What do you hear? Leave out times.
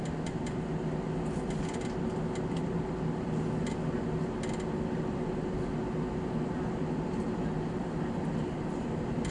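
Cabin noise of an Airbus A321 taxiing: a steady hum from the engines and airframe with a low drone and a higher whine held level throughout, and scattered light rattles now and then.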